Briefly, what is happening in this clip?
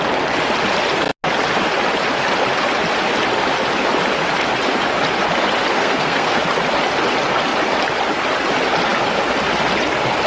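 Shallow rocky stream rushing over stones and small cascades: a steady, even rush of water.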